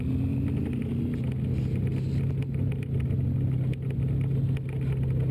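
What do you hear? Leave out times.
A 305 sprint car's small-block V8 running steadily, heard close up from the car itself.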